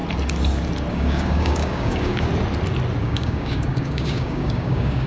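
Cats chewing and biting chunks of meat off a plastic plate right at the microphone: a steady run of small, sharp, wet clicks, over a low steady hum.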